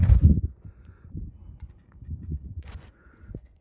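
Wind buffeting the microphone, strongest in the first half-second, then lighter low rumble with a few short clicks and knocks as a steel axe head is handled and turned over on gravel.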